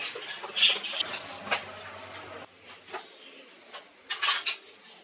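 Irregular light clicks and knocks of kitchenware being handled, a plastic basket and a stainless steel bowl, with a quick run of louder clatters near the end.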